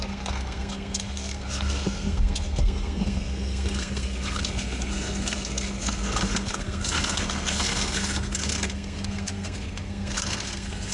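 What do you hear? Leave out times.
Paper food wrapper around hash browns crinkling and rustling in irregular bursts as it is opened.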